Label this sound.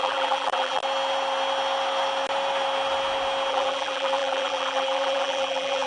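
commentator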